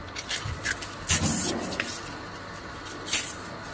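Small kitchen knife peeling strips of skin off a fresh artichoke stalk: a handful of faint, short scraping strokes, the longest about one and a half seconds in.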